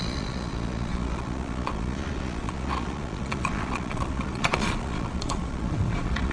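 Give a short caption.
Computer keyboard keys being pressed.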